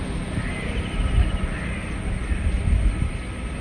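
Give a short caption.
Jet airliner's twin engines at takeoff power as it rolls down the runway and lifts off.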